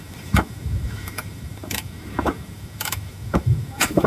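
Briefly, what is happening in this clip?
Pages of a paperback comic album being turned by hand: soft, scattered paper taps and clicks.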